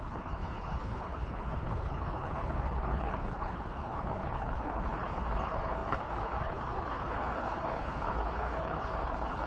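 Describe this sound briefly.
Jet airliner engines at take-off thrust as the aircraft climbs away.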